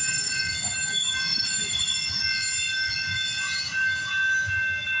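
Freight train's wheels squealing in several steady high tones over a low rumble as the tail end of the train rolls past.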